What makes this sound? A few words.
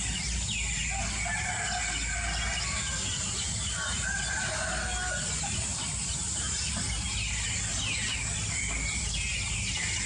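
rooster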